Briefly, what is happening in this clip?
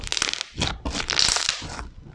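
Hands kneading and pressing a thick pale slime on a table, making loud crackling and popping as air pockets in it burst. Faint soft clicks come first.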